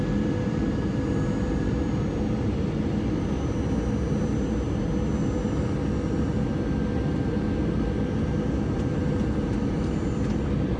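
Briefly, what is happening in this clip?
Steady cabin noise of an Airbus A320 on final approach, heard from a window seat over the wing: engines and rushing air running evenly, with a constant low hum running through it.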